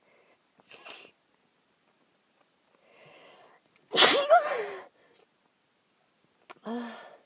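A person with a head cold sneezes once, loudly, about four seconds in, after a short breathy intake. Smaller throaty sounds come before and after.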